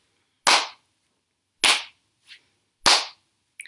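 Hand claps keeping a slow, steady beat: three sharp claps about a second and a quarter apart.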